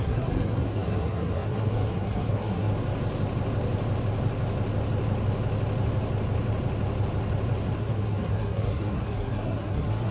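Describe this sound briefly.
2009 NABI 416.15 transit bus's Caterpillar C13 ACERT diesel engine running, heard from inside the bus.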